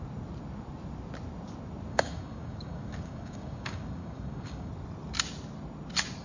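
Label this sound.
honor guard drill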